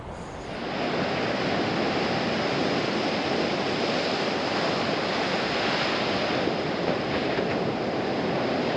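Rough ocean surf breaking on the beach, with wind on the microphone. It becomes loud and steady about half a second in.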